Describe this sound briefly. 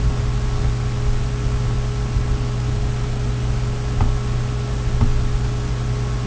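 A steady background hum and hiss. A few faint small clicks come through as tiny screws are turned with a screwdriver into a model car's metal door frame.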